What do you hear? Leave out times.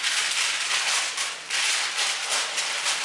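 Baking paper crackling and rustling under hands as pizza dough is pressed out and spread across it, a loud, continuous crinkle with brief pauses.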